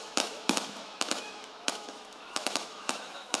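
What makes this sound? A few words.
fireworks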